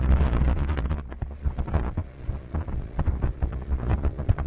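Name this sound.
wind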